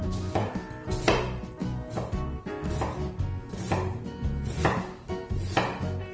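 Kitchen knife cutting through an onion and striking an end-grain wooden cutting board, about one cut a second.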